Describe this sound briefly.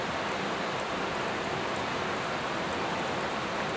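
Steady rushing of a nearby creek's rapids, with runoff dripping from the top of an old timbered mine adit into a flooded pool.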